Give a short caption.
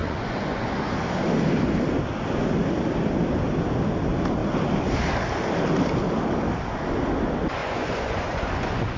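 High-flowing whitewater rapids rushing and churning around a kayak, with a steady heavy rumble of the river; spray and wind buffet the microphone. The river is running high, near 4000 cfs.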